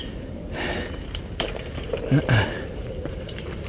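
Mountain bike rolling over a rocky dirt trail: a steady low rumble with scattered small clicks and rattles.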